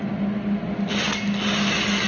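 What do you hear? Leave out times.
A cordless power driver spins the adjusting shaft of a semi-truck brake slack adjuster, so that its worm gear turns the engine stand's mounting head.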